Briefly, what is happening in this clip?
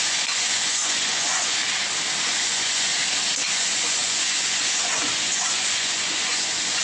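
Raw banana cubes with onion and tomato sautéing in oil in a kadai, a steady sizzle, with a metal spatula scraping and knocking against the pan now and then as they are stirred.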